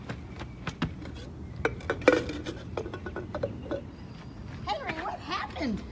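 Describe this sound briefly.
Running-shoe footsteps on a concrete driveway and light plastic stacking cups clacking as three are stacked up, heard as scattered sharp clicks and knocks.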